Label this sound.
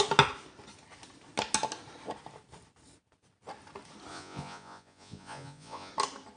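wrench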